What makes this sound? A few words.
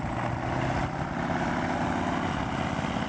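truck engine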